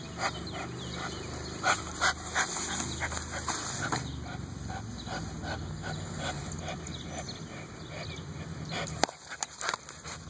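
Dog growling low and steadily while chewing and tugging on a torn rubber basketball, with irregular clicks and squeaks of teeth on rubber. The growl breaks off after a sharp click about nine seconds in, then resumes.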